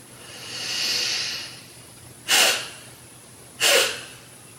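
A woman doing Kapalbhati breathing: a slow, soft inhale through the nose, then two short, forceful exhales through the nostrils about a second and a half apart, each one snapping the belly back.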